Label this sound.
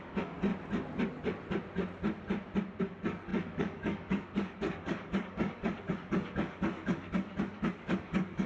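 steam locomotive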